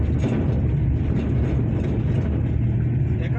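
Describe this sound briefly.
Steady low rumble of engine and road noise inside a moving passenger van's cabin.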